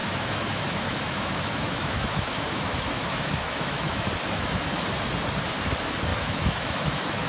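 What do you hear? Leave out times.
Creek water pouring over a low concrete weir and churning in the pool below: a steady, unbroken rush of falling water.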